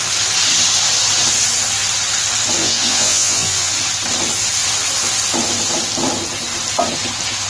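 Sliced shallots and garlic sizzling steadily in hot oil in a metal wok, sautéed until fragrant while a spatula stirs them; a short tap about seven seconds in.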